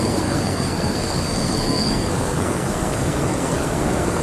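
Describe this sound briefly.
Steady hiss of wet outdoor trackside ambience.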